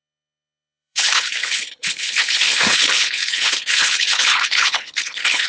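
Aluminum foil crinkling and crackling as hands fold and press it around sweet potatoes, starting about half a second in after dead silence, with a brief pause shortly after.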